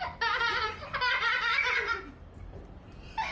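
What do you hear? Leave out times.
Young children laughing in long, high-pitched runs.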